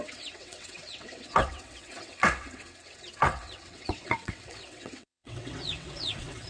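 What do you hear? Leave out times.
Hammering on wooden planks.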